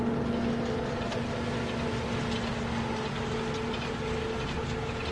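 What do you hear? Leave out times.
Başak 2075 tractor's diesel engine running steadily under load while driving an Elibol small square baler through straw, with a steady whine from the driveline.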